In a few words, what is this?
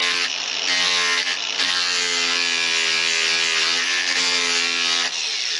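angle grinder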